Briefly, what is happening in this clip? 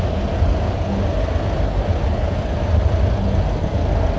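Level crossing warning alarm sounding steadily while the barriers are down, over a low wind rumble on the microphone.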